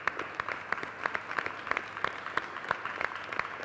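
An audience applauding: many people clapping at once, with a few nearby claps standing out sharply.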